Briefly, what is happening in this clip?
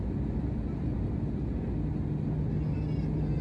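Steady cabin roar of an Airbus A321neo descending on approach, from its CFM LEAP-1A engines and the airflow.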